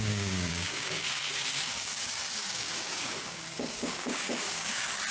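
Beef hanging tender steaks sizzling on a hot steel fire plate, a steady frying hiss. Around three and a half seconds in, the metal tongs click a few times as a steak is turned.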